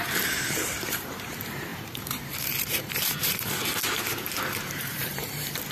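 Metal spoon stirring chaat inside a plastic bag: soft crinkling and rustling of the bag with a few light clicks of the spoon, the sharpest two past the middle.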